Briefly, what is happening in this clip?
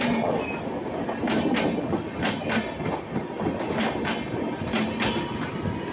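Indian Railways express train coaches passing close by: a continuous rumble of wheels on rail, broken by many sharp clicks and clatters as the bogies run over rail joints.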